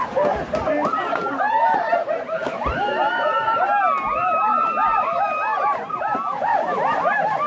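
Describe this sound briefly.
A group of people shouting and laughing over one another while splashing about in waist-deep water.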